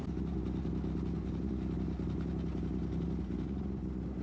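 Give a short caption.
Several BMW 3 Series touring race cars running hard on a circuit, their engines at high revs. Later their notes rise and fall as the cars pass and change gear.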